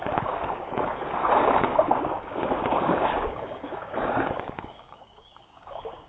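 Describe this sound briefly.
Footsteps wading through a shallow stream.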